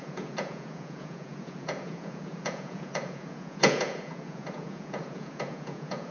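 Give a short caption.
Hand screwdriver backing a Phillips screw out of a Toyota Tacoma's grille: irregular light clicks and ticks.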